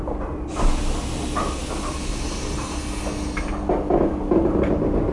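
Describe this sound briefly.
SNCF Z 6400 electric multiple unit starting away from a platform.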